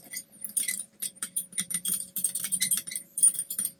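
Metal spoon stirring liquid in a glass measuring cup, faintly clinking against the glass in many quick, irregular ticks.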